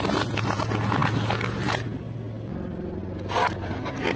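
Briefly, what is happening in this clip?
Car tyre rolling over and crushing small objects.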